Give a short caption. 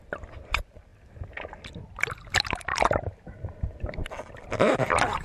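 Water sloshing and gurgling around an underwater camera as a swimmer moves, in irregular surges, with scattered sharp clicks.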